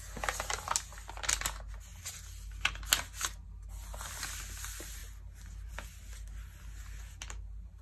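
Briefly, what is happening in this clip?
Glossy Vogue magazine pages handled by hand: turned, smoothed and rubbed, giving irregular bursts of paper rustling and crinkling.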